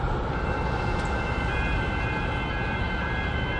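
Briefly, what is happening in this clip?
Melbourne tram running along street track with a steady noise of wheels and motors.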